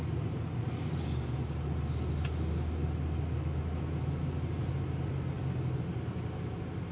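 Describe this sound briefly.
Car engine and road noise heard from inside the cabin while driving.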